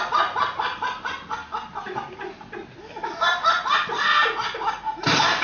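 Several people laughing in pulses of chuckles and snickers, with a short sharp slap or thump about five seconds in.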